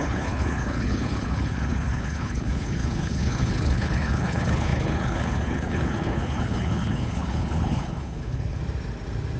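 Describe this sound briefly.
Sideways-seated ride-on bowling-green mower's engine running steadily as it cuts the green.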